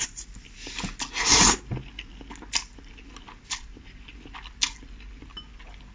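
A person eating a forkful of instant noodles: a slurp a little over a second in, then chewing with scattered wet mouth clicks.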